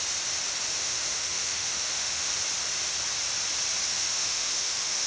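A waterfall running full, a steady even rush of falling water with no breaks or changes.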